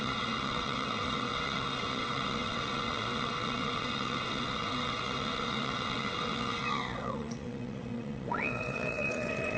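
CNC router spindle whining at a steady speed, winding down about six and a half seconds in, then spinning back up about two seconds later and holding its speed.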